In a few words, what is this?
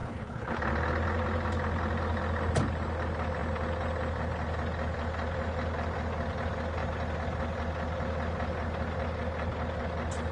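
truck engine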